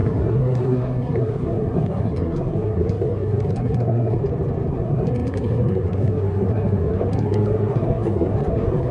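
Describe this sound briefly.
A loaded truck's engine running and road noise heard from inside the cab while driving.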